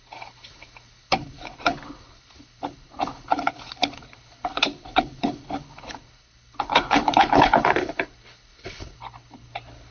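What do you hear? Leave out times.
Irregular metallic clinks, clicks and knocks of hand tools and parts being handled during work on rear drum brakes.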